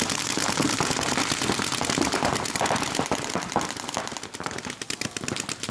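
Several paintball markers firing in rapid, overlapping streams of shots, a fast continuous popping at the opening of a paintball point.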